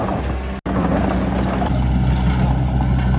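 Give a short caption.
Small crawler bulldozer's diesel engine running steadily while the dozer pushes soil, with a noisy clatter over the engine note.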